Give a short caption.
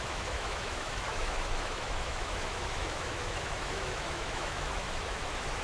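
Steady rush and burble of a stream spilling over a row of small cascades into a pool.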